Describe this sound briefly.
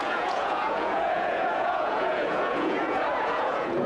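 Steady crowd noise from a football stadium: many voices from the stands blending into an even murmur.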